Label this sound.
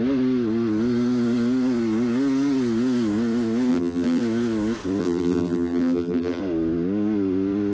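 dirt bike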